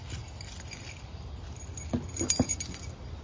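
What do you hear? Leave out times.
Small metal objects jingling in short bursts.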